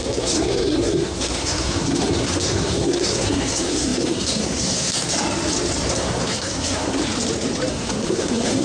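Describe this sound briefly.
A large flock of domestic pigeons cooing continuously, many voices overlapping, with frequent short clicks and wing flutters among them.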